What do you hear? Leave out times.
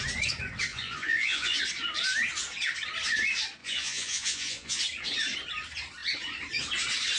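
Budgerigar chicks begging in the nest box, a rapid, high-pitched chirping that swells in bursts as the hen feeds them, with occasional soft shuffling in the bedding.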